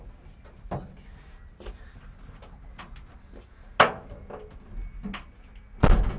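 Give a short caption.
A run of clunks and knocks inside a parked car's cabin, with three louder thuds.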